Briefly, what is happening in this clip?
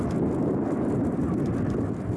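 Jet noise from Aermacchi MB-339 trainers' turbojet engines as the formation flies past, a steady roar throughout.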